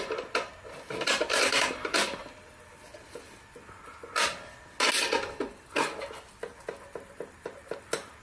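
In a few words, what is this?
wrench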